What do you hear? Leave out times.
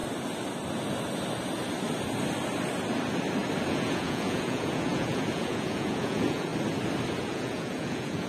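Fast, turbulent river water rushing and churning as white water, a steady loud rush.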